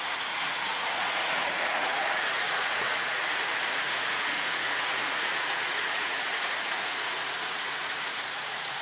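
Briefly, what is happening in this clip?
Lionel GE U36C O-gauge model diesel and its coal hopper cars rolling around the track: a steady rushing rumble of wheels on rails with a faint low hum.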